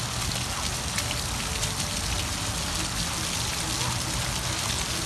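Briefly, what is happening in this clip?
Water jets of a splash-pad fountain spraying up and spattering back onto wet paving, a steady hiss like rain.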